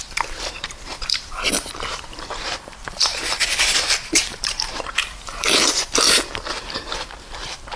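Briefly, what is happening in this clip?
Close-miked eating of watermelon: a metal spoon digging and scooping into the melon's red flesh, with irregular crunching bites and chewing of the fruit.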